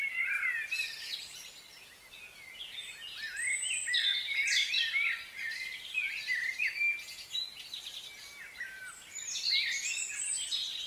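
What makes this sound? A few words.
bird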